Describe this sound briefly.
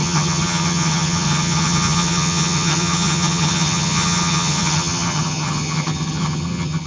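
Makita electric drill running with no load, its motor whine rising slowly in pitch as the speed is increased.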